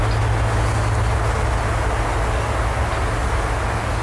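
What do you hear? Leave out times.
Diesel shunting locomotive running light, its engine a steady low hum that fades gradually as it draws away.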